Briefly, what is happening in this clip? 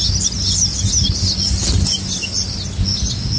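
Long-tailed shrike nestlings begging: a continuous fast, high chittering.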